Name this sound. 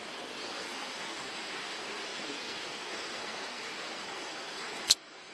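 ambient noise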